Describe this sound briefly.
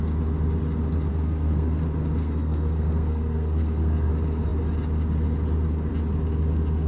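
Airbus A320 passenger cabin in cruise, heard at a window seat over the wing: steady engine and airflow drone with a deep, even hum.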